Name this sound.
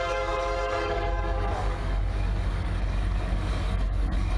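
train horn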